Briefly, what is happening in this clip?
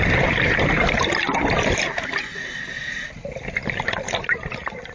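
Scuba regulator breathing underwater: a short hiss of each inhalation through the regulator.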